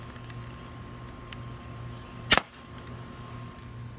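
An airsoft Smith & Wesson M&P40 pistol firing a single BB, a sharp pop about two and a half seconds in.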